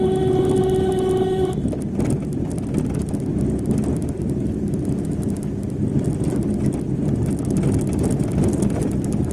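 A vehicle horn sounds one steady note for nearly two seconds at the start, over the continuous rumble of the vehicle's engine and tyres on a rough dirt road.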